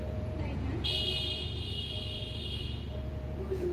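A loud, high-pitched tone held for about two seconds, starting about a second in, over a shorter, lower beep that repeats about once a second.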